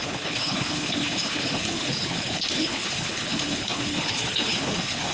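Shredded cassava patties deep-frying in hot oil in a wok: a steady sizzle with a few sharp pops.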